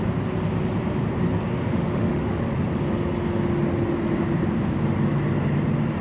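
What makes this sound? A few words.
engine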